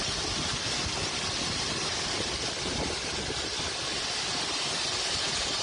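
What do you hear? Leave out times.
Steady, even roar of aircraft turbine noise on an airport apron, from a parked Ilyushin Il-76 military transport plane.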